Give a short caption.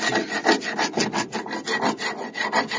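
Round file rasping back and forth in the rusted guide-pin bore of a Volkswagen Golf Mk2 brake caliper, scraping out rust.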